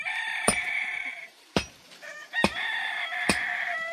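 Rooster crowing twice, the second crow longer and falling in pitch at its end, over sharp knocks repeating about once a second.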